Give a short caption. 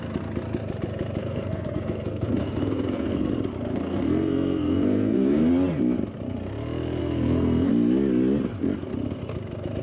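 2024 Husqvarna TE300 Pro's fuel-injected 300 cc two-stroke single ridden on a rough trail, revving up and easing off over and over, its pitch rising and falling.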